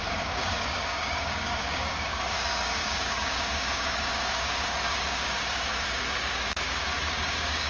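StuG III assault gun's engine idling with a steady low rumble.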